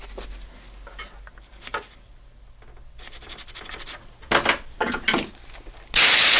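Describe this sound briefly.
Light clicks and handling of small tools.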